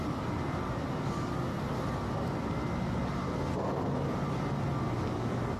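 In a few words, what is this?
ambient noise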